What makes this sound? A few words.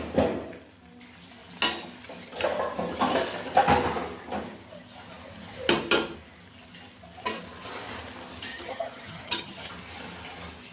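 spatula and pan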